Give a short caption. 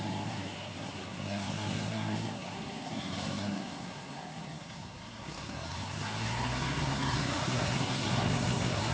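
Tractor diesel engine running.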